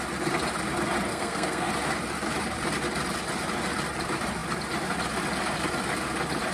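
Tracked road-trenching machine cutting a narrow trench in asphalt: its engine running steadily under the grinding of the cutter wheel in the road surface. The sound stops abruptly near the end.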